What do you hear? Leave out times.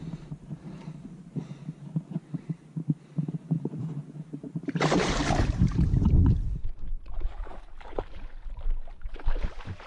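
Low handling rumble.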